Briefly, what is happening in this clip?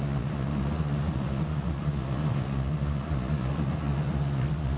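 Steady low rumble of an MBTA commuter rail train, heard from inside the passenger coach as it pulls into a station.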